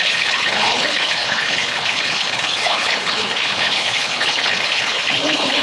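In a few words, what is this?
frying oil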